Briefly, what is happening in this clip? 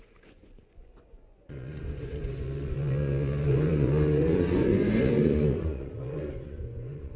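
Snowmobile engines revving hard and unevenly as sleds climb a steep snowy hill, the pitch rising and falling over and over.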